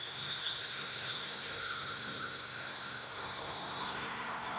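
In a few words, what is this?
RC helicopter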